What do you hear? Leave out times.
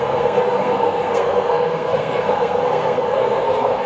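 Passenger train running at speed, heard from inside the rear of the last car: a steady rumble of wheels on rail with a constant droning hum.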